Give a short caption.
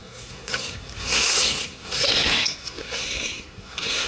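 Irregular short clinks, knocks and rattles of hard stone rubble against a drain camera head and its push rod in a broken, rubble-choked drain pipe, a few bursts louder than the rest.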